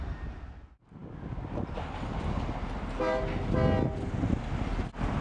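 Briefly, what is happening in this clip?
Diesel freight locomotives moving through a rail yard: a steady engine rumble with rolling noise and wind on the microphone.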